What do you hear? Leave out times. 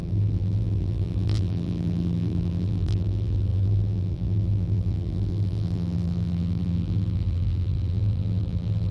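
Turboprop aircraft's engines and propellers droning steadily, heard from inside the cabin.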